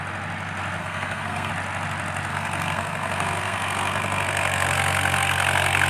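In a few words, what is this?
tractor engine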